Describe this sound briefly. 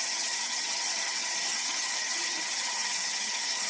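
Large band saw running and cutting through a log.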